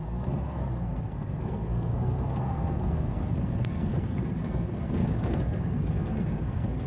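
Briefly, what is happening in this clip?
Ford Capri engine running hard, heard from inside the cabin as the car drives over a rough gravel track.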